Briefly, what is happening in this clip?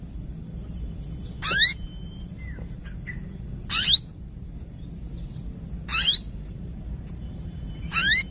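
Olive-backed sunbird calling.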